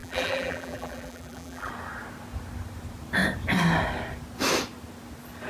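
A woman breathing hard while holding a wall sit: a handful of short, forceful exhalations, the loudest a little past the middle, over a faint steady hum.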